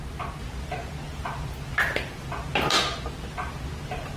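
Two sharp metallic knocks about a second apart as the small steam engine's flywheel is taken in hand and turned to set it at the mark. Under them are a steady light ticking, about two beats a second, and a low machinery hum.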